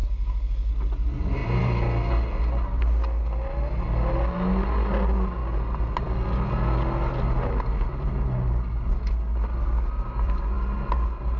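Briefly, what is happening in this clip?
Open-top car's engine driven hard through an autocross course.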